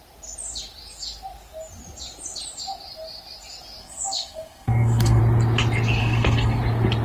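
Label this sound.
bird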